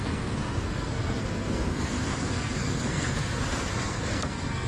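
Steady rumble of street traffic, with a couple of faint clicks near the end.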